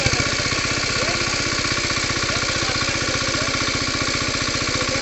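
A small engine idling steadily with an even, rapid beat.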